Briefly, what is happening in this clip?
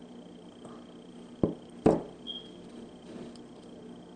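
Small glass jar candle set down on a table.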